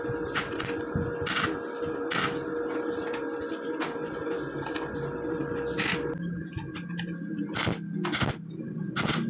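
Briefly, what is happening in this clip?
Scattered clinks and knocks of steel plate, grinder and small parts being handled and fitted together.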